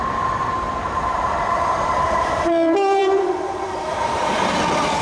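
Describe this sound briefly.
Class 317 electric multiple unit approaching along the line, its rail noise growing louder.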